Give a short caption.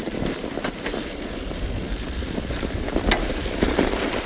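Steady rushing noise of a mountain bike riding down a snow-covered road: tyres rolling over snow with wind buffeting the chest-mounted camera's microphone, swelling at times.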